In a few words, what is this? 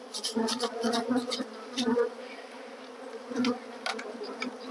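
honey bee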